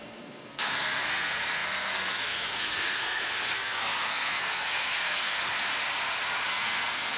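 A loud, steady rushing roar of outdoor background noise. It starts abruptly about half a second in and cuts off just before the end.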